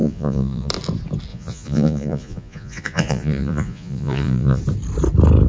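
A domestic cat purring, a faint steady low rumble, with scattered light clicks and rustles over it.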